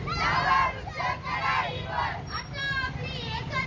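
A group of children shouting a slogan together in short, loud phrases with brief pauses between them.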